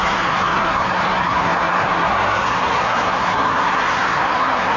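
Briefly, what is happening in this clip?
Steady roar of freeway traffic.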